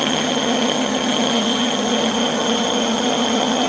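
Steady electrical hum made of several constant tones over a faint hiss, unchanging throughout.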